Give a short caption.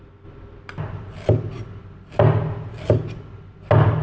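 Broad-bladed cleaver chopping on a thick round wooden chopping block: single chops at uneven intervals, some much louder than others.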